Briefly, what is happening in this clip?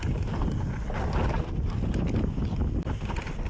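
Mountain bike descending rocky singletrack: tyres rolling over loose stones and the bike rattling with frequent knocks, under heavy wind buffeting on the camera microphone.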